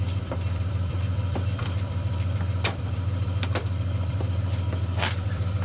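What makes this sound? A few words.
vehicle engine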